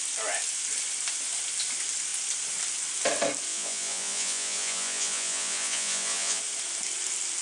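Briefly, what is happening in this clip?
Ground Italian sausage frying in canola oil in a stainless steel skillet: a steady sizzle with scattered small pops.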